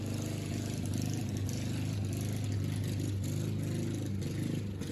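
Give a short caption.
Gas walk-behind Toro lawn mower running steadily while cutting grass.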